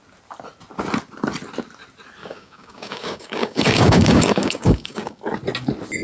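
A goat nosing and nibbling right at the microphone: soft crunching and rustling, then a loud close rubbing bump about three and a half seconds in and a dull knock a second later.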